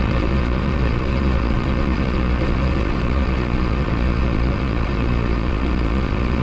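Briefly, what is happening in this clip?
Steady low drone of a Chenglong truck's engine and tyres, heard from inside the cab while cruising at highway speed.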